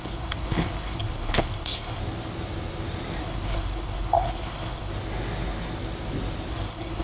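Steel tweezers clicking and tapping against a Ruko 500 lock cylinder and its small metal pins and springs as the lock is taken apart. A few scattered small clicks, the sharpest about one and a half seconds in, and one tap halfway through that rings briefly like metal.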